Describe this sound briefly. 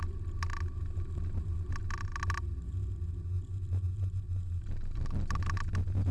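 Cabin noise of a Perodua Bezza driving at speed: its 1NR-VE dual VVT-i engine and tyres on the road make a loud, steady low rumble.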